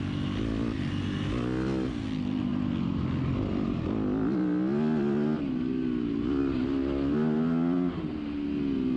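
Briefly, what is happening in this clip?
Yamaha YZ250F four-stroke single-cylinder motocross engine being ridden hard, heard from the bike's on-board camera: the pitch climbs and falls again and again as the rider opens and shuts the throttle.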